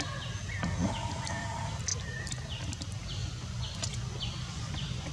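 Forest ambience: short, high chirping calls repeat several times at irregular intervals over a steady low rumble, with a few faint clicks.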